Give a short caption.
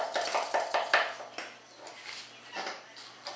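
A small hand tool scraping and picking at the hardened fiberglass edge of a rudder mold: quick runs of hard clicks and scrapes.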